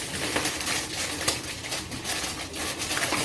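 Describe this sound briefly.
Kitchen tap running into a sink as vegetables are washed.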